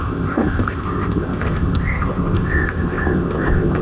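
Birds calling in many short, curving chirps, thickest through the middle and later part, over a steady low outdoor rumble.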